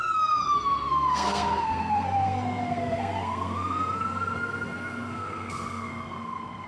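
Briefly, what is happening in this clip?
Fire truck siren wailing.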